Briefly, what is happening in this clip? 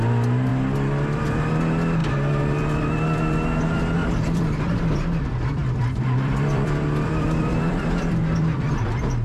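Rally car's engine heard from inside the cabin, driven hard along a tarmac stage.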